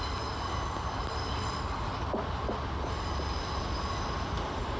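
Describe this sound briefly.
Two coupled Class 387 electric multiple units running past on the rails and drawing away: a steady low rumble with faint high-pitched tones and a few short clicks.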